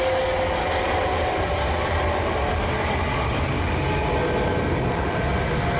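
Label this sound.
jet airliner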